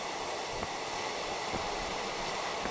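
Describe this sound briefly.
Passenger train running past on the adjacent track at close range, heard from a moving train: a steady rush of wheels and air with scattered clacks from rail joints.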